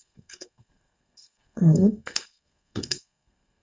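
Scattered clicks of keys being pressed on a computer keyboard as a short word is typed. A brief voiced murmur about two seconds in is the loudest sound.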